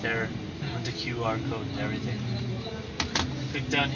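Indistinct talking over a steady low hum of background hall noise.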